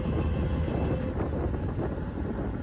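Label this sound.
pickup truck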